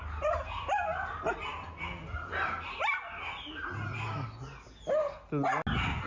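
Small dogs barking: several short, sharp barks spread over a few seconds, with a louder cluster near the end.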